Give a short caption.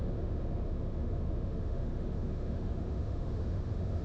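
Car ferry's diesel engines droning steadily under way, a continuous low rumble carrying through the deck.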